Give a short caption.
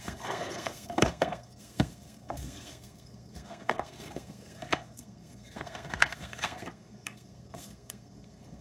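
Cardboard product box being opened and unpacked by hand: flaps and inner pieces scraping and sliding out, plastic wrapping rustling, and items set down on a table with light knocks, in irregular bursts throughout.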